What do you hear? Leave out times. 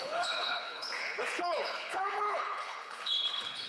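A basketball game being played: a ball bouncing on the court floor and sneakers squeaking, with players and onlookers shouting.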